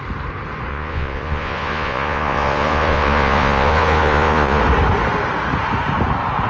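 A 2006 Porsche 911 (997.1) Carrera's flat-six engine on its stock factory exhaust, driving past at a steady cruise. It grows louder as the car approaches, is loudest about three to four seconds in, then eases off as it goes away.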